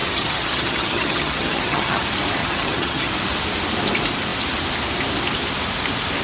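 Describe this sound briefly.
Torrential rain falling steadily on pavement and parked cars.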